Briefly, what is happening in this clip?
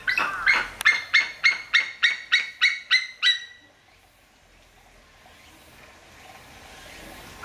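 White-tailed eagle calling.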